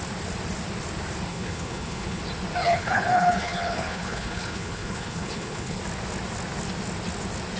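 A rooster crowing once, about two and a half seconds in, for about a second, over a steady low background hum.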